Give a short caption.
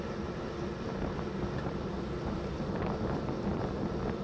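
Steady wind and road rumble picked up by a handlebar-mounted bicycle camera while riding along a smooth road.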